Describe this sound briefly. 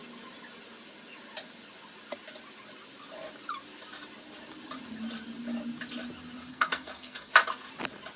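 Eating and drinking sounds: slurping from a bowl and lip-smacking, with a few hummed vocal sounds and scattered clicks and knocks of the bowl and utensils.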